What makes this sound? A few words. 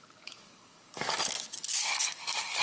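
packaging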